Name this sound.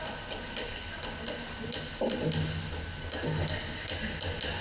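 taps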